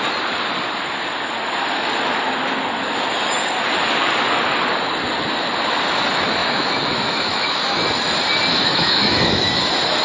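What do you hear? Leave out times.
A Bombardier Flexity 2 tram pulling away and passing close by.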